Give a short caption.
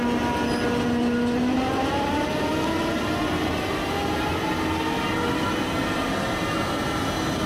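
ICE 3 (class 403) high-speed electric multiple unit pulling away.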